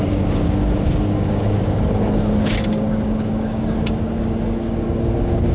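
Car engine and road noise heard from inside the moving car at a steady cruise: a low rumble with a steady engine drone, and a short click about three and a half seconds in.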